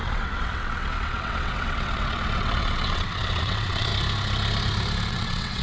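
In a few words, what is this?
tractor engine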